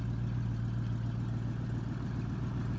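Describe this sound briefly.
Engine of a 1980s full-size Ford Bronco running at low revs as the truck crawls over rocks, growing louder as it comes closer.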